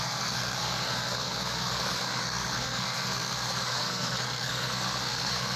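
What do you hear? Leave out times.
Massey Ferguson tractor diesel engines, including an MF 240's three-cylinder diesel, running steadily with an even low throb.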